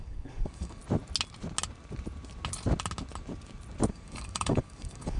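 Eggs being cracked against the rim of a small ceramic bowl: a run of sharp, irregular taps and clicks of eggshell on the bowl. A low rumble comes in near the end.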